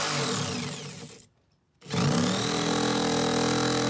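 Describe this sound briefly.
Electric drill fitted with a curve-saw bit cutting a wider driver opening in a wooden speaker baffle.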